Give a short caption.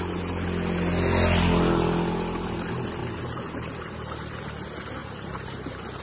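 Steady trickle of flowing water, with a motor vehicle passing by.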